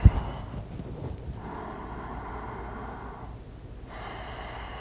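A person's slow, audible breathing, about three long breaths, faint; a short low thump about half a second in.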